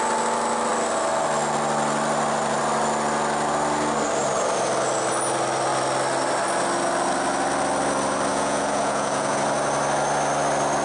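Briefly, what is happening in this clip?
A loaded barge's diesel engine running hard against a strong current, its pitch stepping up and down several times as the throttle is worked, with water churning along the hull. The barge cannot make headway through the sluice gate.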